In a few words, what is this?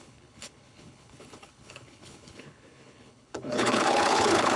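sewing machine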